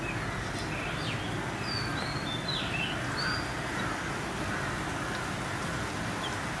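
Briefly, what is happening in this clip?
Birds calling.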